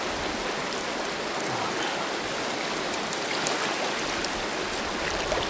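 A shallow, stony stream flowing with a steady rushing sound. Two brief sharp clicks stand out, about three and a half seconds in and again near the end.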